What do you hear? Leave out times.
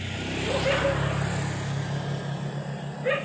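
A vehicle passes.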